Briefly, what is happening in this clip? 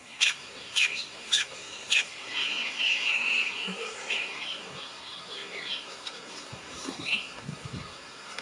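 Wild birds calling in the open.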